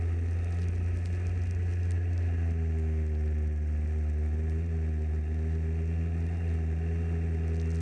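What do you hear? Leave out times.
Racing kart engine running at speed, heard onboard.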